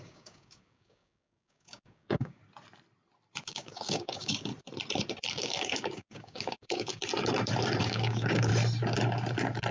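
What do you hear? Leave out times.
Plastic model-kit sprues being handled and packed back into their box.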